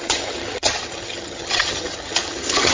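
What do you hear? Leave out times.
Footsteps crunching through dry bamboo leaf litter and brushing through undergrowth.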